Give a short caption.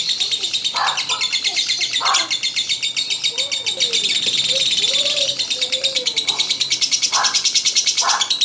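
A lovebird's 'ngekek panjang': one long, unbroken, rapid high-pitched chattering trill that runs on without a pause.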